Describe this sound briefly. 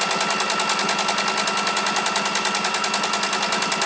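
Sewing machine running fast and steady for free-motion stitching, a rapid even needle rhythm over a faint motor whine.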